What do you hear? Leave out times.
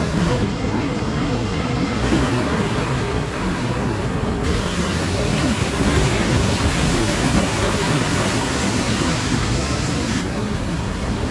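Ocean surf breaking steadily on a sandy beach, with wind noise on the microphone.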